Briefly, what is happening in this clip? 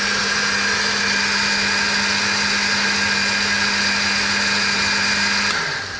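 Countertop electric blender running steadily at full speed, puréeing chilies with water into chili paste, with a constant motor hum over the churning.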